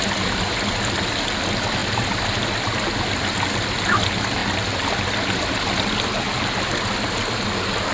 Xiaopingding, Tamsui River, New Taipei City - sound of the Stream
Frog calls, Stream, Sony PCM D50
3 June 2012, 07:37